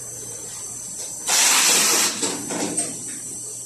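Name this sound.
steam press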